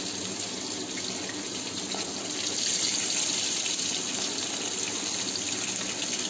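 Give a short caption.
Hot oil sizzling steadily around gourd-leaf-wrapped fish fritters deep-frying in a pan as they fry crisp.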